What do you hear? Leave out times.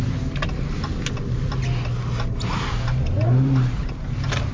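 The supercharged 6.2-litre HEMI V8 of a 2020 Dodge Challenger SRT Hellcat Widebody running steadily while driving.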